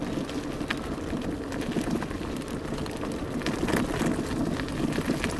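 Electric scooter riding over a rough gravel track: tyres crunching on loose stones, with scattered clicks and rattles from the bumps. A faint wavering hum from the 800 W motor runs underneath.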